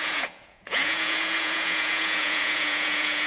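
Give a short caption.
Cordless drill boring holes through a steel paddle bar into a snowblower's impeller blade.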